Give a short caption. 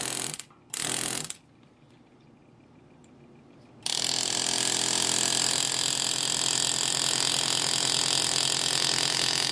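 Pneumatic air-graver engraving handpiece with a Delrin body, its piston hammering a graver through mild steel on a lighter cut.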